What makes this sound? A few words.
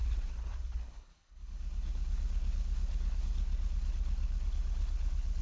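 car engine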